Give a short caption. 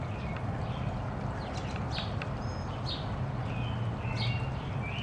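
A flock of small songbirds chirping, with many short, sharp chirps coming in quick clusters throughout, over a steady low background rumble.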